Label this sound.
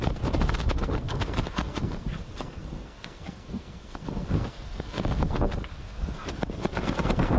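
wind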